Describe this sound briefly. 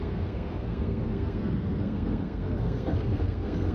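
Konstal 105N2K tram running on rails, with a steady rumble and rolling noise.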